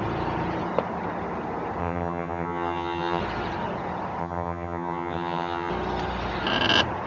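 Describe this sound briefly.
Car engine running at low revs as the 4WD crawls down a rocky dirt track, with the rumble of tyres rolling over stones.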